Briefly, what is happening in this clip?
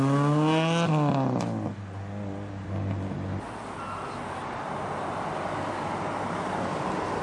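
Car engines driving past and revving.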